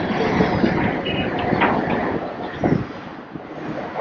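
Steady rumbling outdoor background noise that drops noticeably in level about two and a half seconds in, with a few faint knocks.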